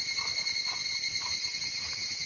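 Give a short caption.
Steady chorus of insects, a continuous high-pitched drone at several pitches at once.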